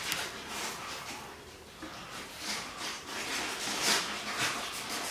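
Nylon 550 paracord rubbing and rustling as it is pulled under and across the paracord wraps of a paddle handle, in a few short scraping strokes.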